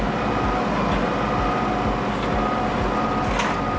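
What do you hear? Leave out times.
Kubota compact diesel tractor's engine running steadily with a steady high whine, while its front-loader grapple lifts a log.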